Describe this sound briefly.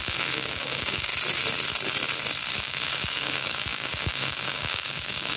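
MIG welding arc crackling and sizzling steadily as a bead is run on steel, a dense, even crackle without a break.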